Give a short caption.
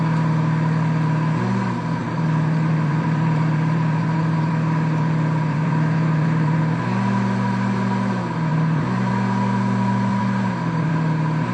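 Pampered Chef Deluxe Cooking Blender running its smoothie program, crushing ice and fresh peaches in wine and soda.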